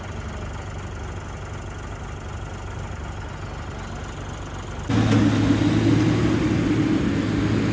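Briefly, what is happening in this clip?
Engine of a borewell drilling rig truck running steadily.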